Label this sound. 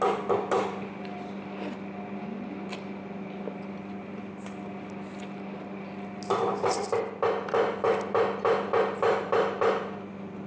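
knocking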